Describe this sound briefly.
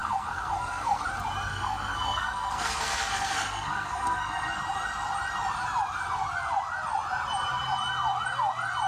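Several fire truck sirens sounding at once: fast yelping sweeps overlapping with slower rising and falling wails. Heard from inside a fire truck's cab over a low engine rumble.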